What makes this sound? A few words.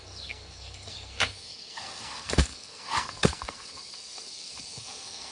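chicken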